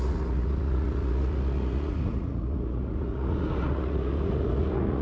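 A motor vehicle's engine running steadily while under way, its note rising slowly near the end as it picks up speed, over a steady low rumble.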